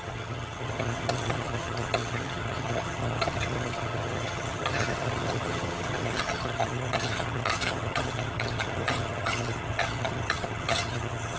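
A metal spoon scooping granulated sugar off a plastic plate and tipping it into a glass: light, irregular clicks and taps of spoon on plate and glass, mostly in the second half, over a steady low hum.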